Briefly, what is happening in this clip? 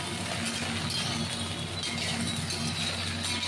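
Cooking in a metal pan: food frying while a spoon stirs and knocks against the pan now and then, over a steady low hum.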